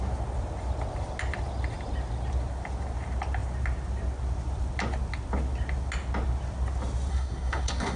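Scattered light clicks and taps of hands and a wrench working on the engine hardware of a Chevy small-block 350, over a steady low hum. The taps come in small clusters, most about halfway through and again near the end.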